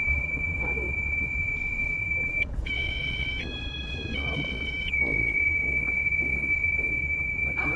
Salon Petra - happy birthday, almost
aufrey, die plastikblume des schreckens, leidet an stimmverlust. happy birthday knapp über der schwelle des zivilisationsrauschens
Berlin, Germany